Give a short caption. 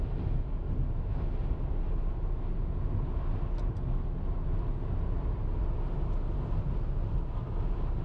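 Car cabin road noise while driving on a rain-wet highway: a steady low rumble of tyres and engine with a droning hum.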